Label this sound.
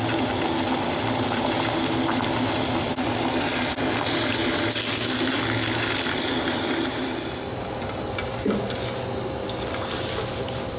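cookware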